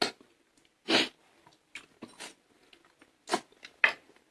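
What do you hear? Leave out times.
Close-up chewing and crunching of food eaten by hand, in scattered short crunches and mouth noises.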